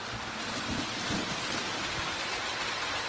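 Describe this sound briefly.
Hornby OO-gauge model trains running on the layout's track close by: a steady rushing rattle of the wheels on the rails.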